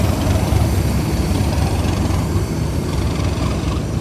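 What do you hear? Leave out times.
Two Class 37 diesel locomotives with English Electric V12 engines working under power as they pull away with a snowplough, a steady low engine rumble.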